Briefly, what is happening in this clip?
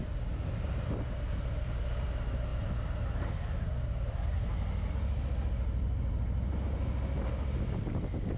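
Car driving: a steady low rumble of engine and road noise with wind buffeting the microphone.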